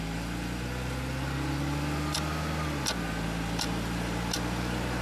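Car engine running steadily, its hum stepping slightly lower in pitch about three seconds in. Four sharp clicks come evenly spaced, about three quarters of a second apart.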